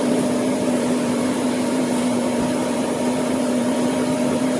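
Steady background hum with an even hiss, unchanging throughout; no distinct event stands out.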